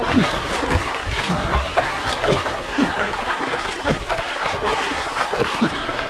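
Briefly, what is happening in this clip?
Water splashing and sloshing continuously as a person wades across a cold river.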